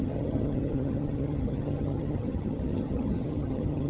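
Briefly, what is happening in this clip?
Steady low rumble of background noise with a faint murmur of voices mixed in, and a few faint short clicks.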